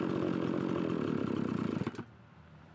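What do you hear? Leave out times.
Two-stroke mini chainsaw engine running fast.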